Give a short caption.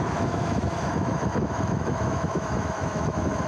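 Sur-Ron X electric dirt bike's drivetrain whining as it accelerates from a stop.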